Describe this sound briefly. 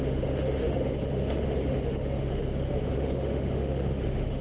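Helicopter engine and main rotor running steadily, heard from inside the cabin as a loud low hum.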